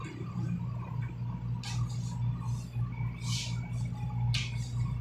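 Room tone with a steady low hum, broken by three brief soft rustles about two, three and a half, and four and a half seconds in.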